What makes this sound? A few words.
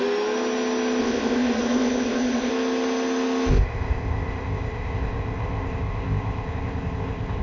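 diesel engine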